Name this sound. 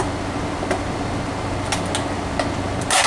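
clicks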